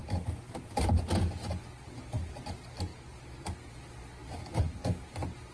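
A chunk of dry aquarium rock knocking and scraping against the sides of a clear plastic tank as it is turned to fit, in a handful of short knocks, the loudest two about half a second in.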